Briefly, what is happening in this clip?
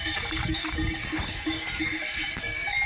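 Many cowbells clanking on a herd of cattle walking by.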